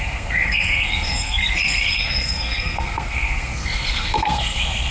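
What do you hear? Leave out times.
Birds chirping repeatedly in the background over a steady low rumble, with a few sharp clicks.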